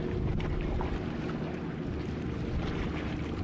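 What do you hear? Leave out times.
Steady hum of a bass boat's electric trolling motor, with gusts of wind rumbling on the microphone.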